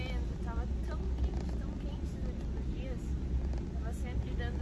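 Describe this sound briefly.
Steady low rumble of a car's interior while driving, with a woman talking over it throughout.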